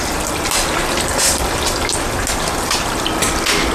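A knife working through a whole raw salmon on a wet wooden table: irregular sharp wet clicks and short scrapes, about six in four seconds.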